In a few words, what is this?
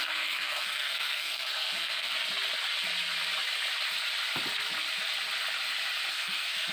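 frying food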